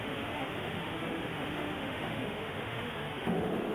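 Steady hiss of an indoor diving-pool arena, with a crowd murmuring. About three and a half seconds in there is a short, louder thump as the diver takes off from the springboard.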